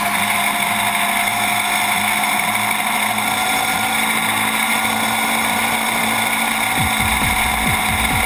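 Motorcycle engine running at steady revs while the bike is under way, its note sinking slightly; a low gusty wind rumble on the microphone drops away early and comes back about seven seconds in.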